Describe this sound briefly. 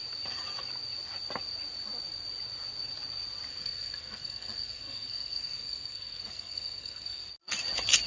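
Insects, likely crickets, trilling steadily at one high pitch, with a few faint taps.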